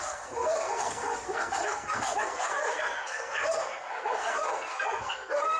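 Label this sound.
dog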